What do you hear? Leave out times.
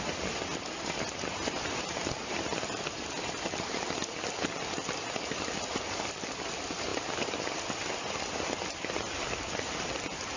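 Steady hiss of heavy rain mixed with floodwater rushing and churning in over a doorstep.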